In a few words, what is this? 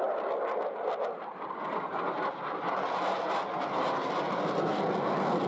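jet aircraft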